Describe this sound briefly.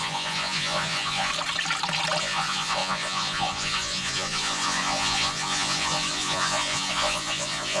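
Steady rush and trickle of water flowing through a miniature 3D-printed stackable sluice, washing pay dirt across its textured mat.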